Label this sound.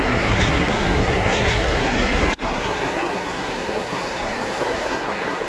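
mountain bike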